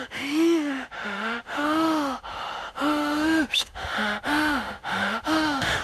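A man's voice making a string of wordless drawn-out vocal sounds, about seven in a row, going back and forth between a higher and a lower pitch with short breaths between them.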